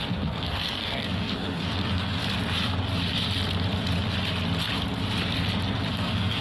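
A steady low hum with an even background noise, like a small motor or fan running, with a couple of brief faint rustles in the middle.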